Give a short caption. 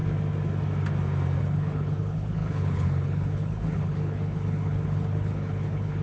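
Rice harvester engine running steadily at an even speed: a loud, low, continuous drone.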